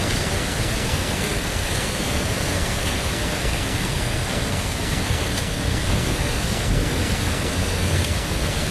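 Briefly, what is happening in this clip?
Steady rain falling during a thunderstorm.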